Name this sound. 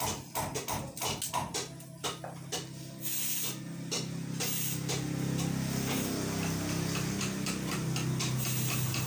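quenching blade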